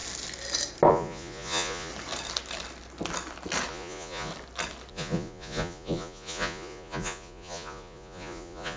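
Spatula stirring butterscotch chips into thick cookie batter in a glass bowl: faint, irregular scrapes and clicks. One sharp knock about a second in.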